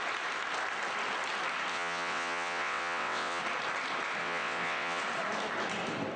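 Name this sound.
applause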